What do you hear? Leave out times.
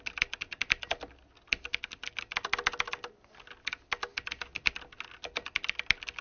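Typing on a computer keyboard in fast runs of keystrokes.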